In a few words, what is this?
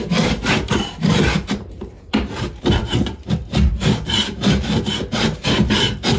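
scraping tool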